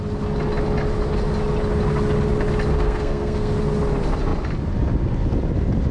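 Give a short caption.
Motorboat running under way.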